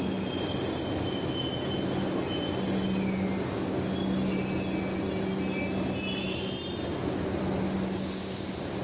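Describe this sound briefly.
R62 subway train rolling slowly into a terminal platform: a steady rumble and hum.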